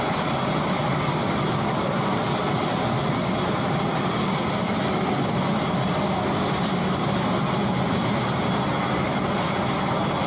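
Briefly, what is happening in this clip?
Steady drone and whine of a parked ATR 72 turboprop's engine running at the stand, its near-side propeller standing still.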